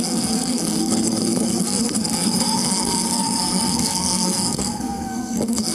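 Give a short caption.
Riding noise picked up by a bike-mounted camera rolling along a street.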